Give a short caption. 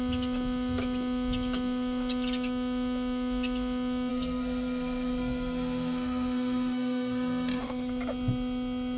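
Steady electrical hum, pitched with many even overtones, switching in abruptly and holding level throughout.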